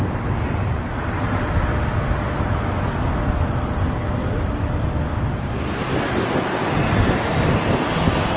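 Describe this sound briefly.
Wind buffeting the microphone over a steady outdoor rumble.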